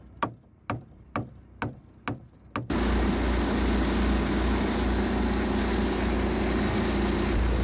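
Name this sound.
hammer, concrete mixer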